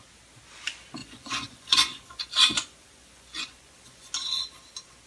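Light metallic clinks and taps of small chainsaw muffler parts and a wrench being handled and set down, about eight scattered over a few seconds.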